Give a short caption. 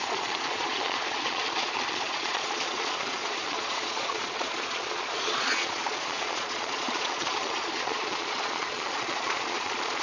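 Water gushing steadily from two pipe spouts and splashing into a concrete tank full of water.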